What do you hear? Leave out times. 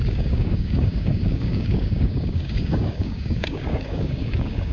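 Mountain bike rolling fast over a dirt trail covered in dry fallen leaves: a steady rumble of tyres, with wind buffeting the microphone and scattered ticks and rattles from the bike.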